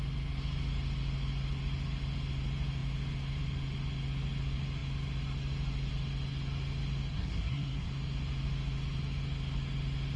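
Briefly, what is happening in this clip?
Robinson R44 helicopter in cruise, heard from inside the cabin: the steady drone of its piston engine and rotor, with a strong constant low hum.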